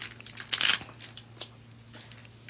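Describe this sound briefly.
Scattered light clicks, knocks and rustles of items and packaging being handled and set down on a tabletop.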